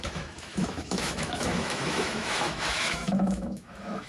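Cardboard shipping box being opened by hand: the lid and flaps rubbing and scraping, with a few light knocks of handling.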